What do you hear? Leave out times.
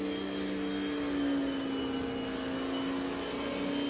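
Electric jet wash (pressure washer) motor running with a steady whine.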